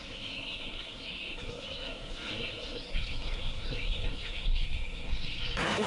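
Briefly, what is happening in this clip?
Morning birdsong: many small birds chirping and trilling, with a few lower, drawn-out calls among them.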